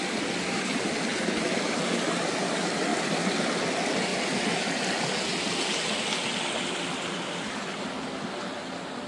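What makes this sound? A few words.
creek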